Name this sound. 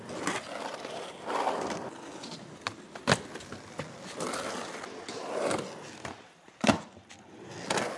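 skateboard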